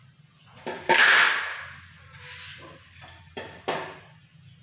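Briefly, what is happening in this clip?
Knocks and a scrape from floor-tiling work on a cement floor, tools and tiles being set down and tapped into place.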